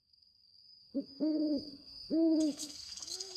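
Owl hooting: a short hoot, then two longer level hoots about a second apart, followed near the end by a softer wavering call. Under it runs a steady high-pitched insect trill.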